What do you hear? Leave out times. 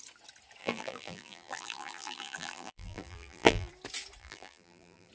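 Water running from a plastic pipe into a plastic basin and splashing as small hands wash in it, with uneven drips and splashes. A single sharp knock stands out late on.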